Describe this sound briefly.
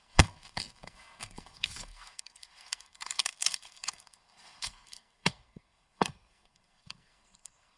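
Fiskars hatchet chopping and splitting firewood logs: a long series of sharp, irregularly spaced chops of the blade into wood.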